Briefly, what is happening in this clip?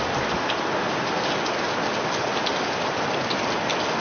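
Steady rain falling, an even hiss with scattered sharp ticks of single drops striking close by.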